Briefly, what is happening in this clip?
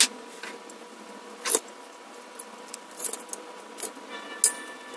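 Irregular small clicks, taps and light clatter of hand tools and a circuit board being handled on a silicone work mat, some with a short metallic ring, over a faint steady hum.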